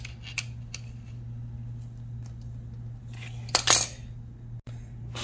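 Light metallic clicks and clinks from a motorcycle roller chain and a screw-type chain breaker tool being handled, with one louder metal clatter about three and a half seconds in. A steady low hum runs underneath.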